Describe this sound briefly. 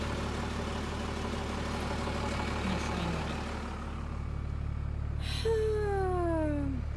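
Dodge Ram's 12-valve Cummins diesel idling steadily, the hiss above its hum thinning as the cab is entered.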